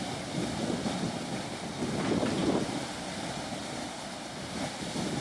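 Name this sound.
ship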